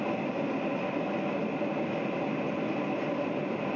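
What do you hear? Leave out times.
Steady cabin noise of a Boeing 747-400 climbing after take-off: the engines running at climb power and air rushing past the fuselage, with a few steady whining engine tones on top.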